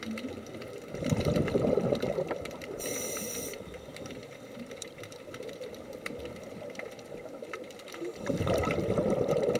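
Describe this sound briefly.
Scuba diver's breathing heard underwater.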